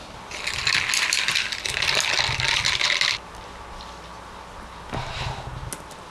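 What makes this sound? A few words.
ice in glass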